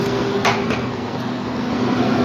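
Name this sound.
machinery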